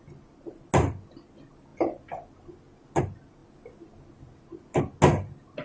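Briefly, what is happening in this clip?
A wooden spatula knocking against the side of a metal kadai while brinjal pieces are stirred into a thick ground coriander-coconut paste.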